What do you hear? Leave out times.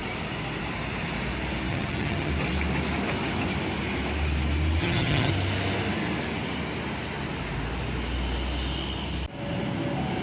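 Heavy diesel trucks, including a UD Quester and a Hino 500, and motorcycles passing on a busy road.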